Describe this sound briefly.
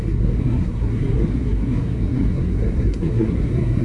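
Steady low rumble of a passenger airliner's engines and rushing air, heard inside the cabin in flight.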